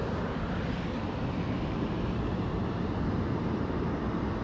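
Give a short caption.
Steady rushing of river water, an even noise with no clicks or splashes.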